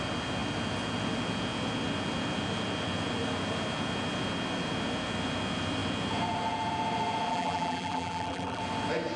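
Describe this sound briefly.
Steady running noise of a JR EF64 electric locomotive standing at the platform.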